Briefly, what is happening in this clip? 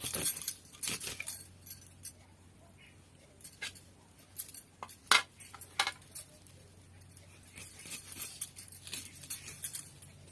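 Stacked bangles on both wrists jingling and clinking in irregular bursts as the hands work, with occasional sharp clicks from a knife cutting the rind off a pineapple.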